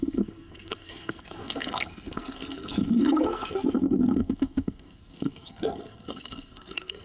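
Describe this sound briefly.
Muffled underwater sound in a swimming pool.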